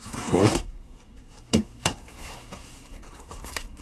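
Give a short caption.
A cardboard case being cut and torn open: a run of short scraping rips with a few sharp knocks.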